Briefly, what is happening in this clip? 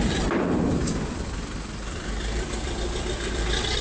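A low, steady engine rumble.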